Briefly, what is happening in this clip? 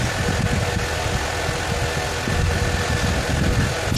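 Close-up eating sounds: fingers picking through fish curry on a metal plate, a few small clicks, and chewing. Under them runs a steady mechanical hum.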